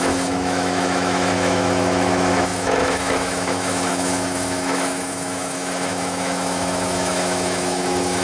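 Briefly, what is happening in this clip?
Small belt grinder running, its abrasive belt grinding the steel edge of a machete blade: a steady motor hum under a continuous hissing scrape.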